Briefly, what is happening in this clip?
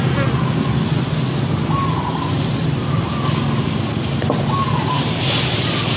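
Outdoor ambience: a steady low hum under a faint insect buzz.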